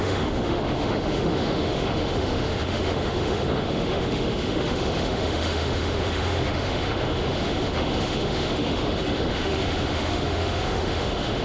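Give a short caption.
Motorcycle engine running steadily on a trail ride, its note strengthening and easing at times, with wind buffeting the microphone.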